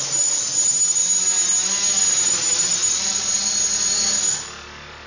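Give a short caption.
Gaui 330XS quadcopter's electric motors and propellers running with a loud, steady high-pitched whine.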